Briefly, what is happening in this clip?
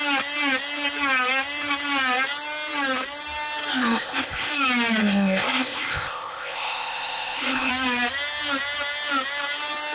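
Wesco oscillating multi-tool carving wood, its whine dipping in pitch again and again as the blade is pressed into the workpiece.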